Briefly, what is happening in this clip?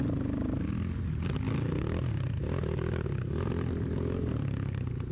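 Enduro motorcycle engine running while ridden off-road, its pitch rising and falling with the throttle, with scattered knocks and rattles.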